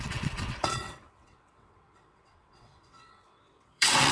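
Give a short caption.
A hot steel hoe blade is dipped into a water trough to quench-harden it, and the water sizzles and hisses in bursts.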